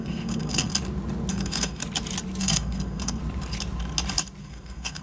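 Metal buckle and strap fittings of a leather camera hand strap clinking and rattling as the strap is pulled through. There is a quick run of light clicks that thins out in the second half.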